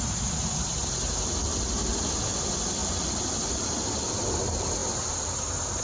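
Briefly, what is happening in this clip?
Steady, high-pitched chorus of insects such as crickets, unbroken throughout, with a low rumble underneath.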